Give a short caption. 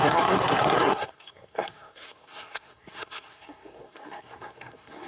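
Metal lathe running, its carbide tool turning down a brass bar.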